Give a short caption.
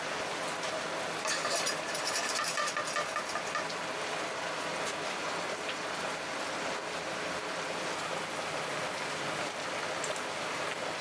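Cooking sounds.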